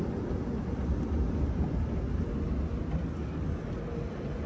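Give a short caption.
Automatic tunnel car wash heard from inside the car: water spray and spinning cloth brushes washing over the body and glass, over a steady low rumble and hum of the wash machinery.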